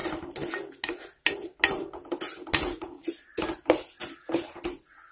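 Steel spoon stirring and scraping urad dal and sesame seeds frying in oil in a nonstick pan: a quick, uneven run of clicks and scrapes, about three a second, easing off near the end.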